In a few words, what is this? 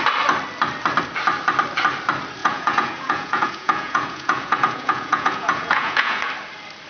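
seasoning shakers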